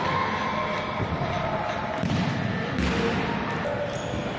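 Futsal ball being kicked and bouncing on a hard indoor court, with two sharp hits a little under a second apart around the middle.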